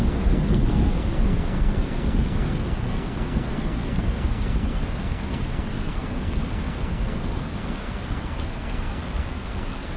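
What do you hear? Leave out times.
Steady rain with rolling thunder.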